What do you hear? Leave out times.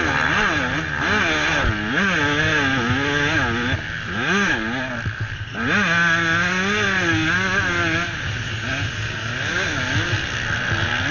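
Dirt bike engine revving hard and easing off again and again through the gears as it is ridden around a motocross track, heard from a camera on the bike.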